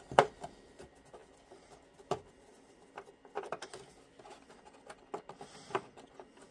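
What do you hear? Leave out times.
Scattered light clicks and taps of a screwdriver and small parts against a cordless vacuum's plastic housing as a small circuit board is fixed in place with a screw.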